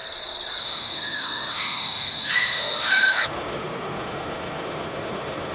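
Tropical forest ambience: a steady high insect chorus, with a few short bird whistles near the middle. About three seconds in, the sound switches abruptly to a very high, fast-pulsing insect trill over a soft hiss.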